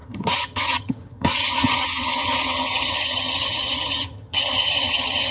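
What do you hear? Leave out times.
Ford Model T trembler (vibrator) ignition coil buzzing on a coil tester as it is tested for use. A few short buzzes come first.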